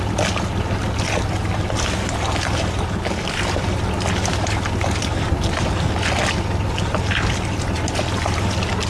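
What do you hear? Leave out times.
Small fishing boat's motor giving a steady low hum, with wind on the microphone and scattered light ticks.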